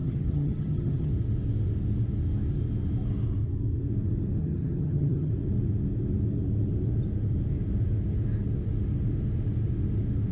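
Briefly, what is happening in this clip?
Steady low rumble of a Boeing 787's GE jet engines and rushing airflow, heard from inside the passenger cabin during the climb after takeoff.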